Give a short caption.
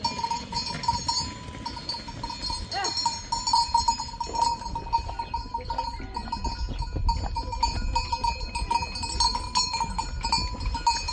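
Bells on a herd of goats ringing continuously as the herd moves, several bells sounding at once over a low rumble.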